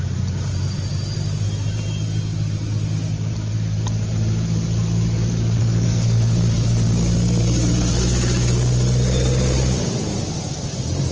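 A motor engine running steadily with a low, even hum, a little louder partway through. Near the end it drops off for about a second, then picks up again.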